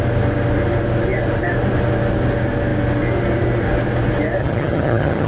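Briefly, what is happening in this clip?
Steady, unbroken hum and hiss with a constant low drone and a thin steady mid-pitched tone over it. A few faint, indistinct voice-like wisps sit within the noise.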